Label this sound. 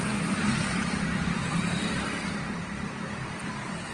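traffic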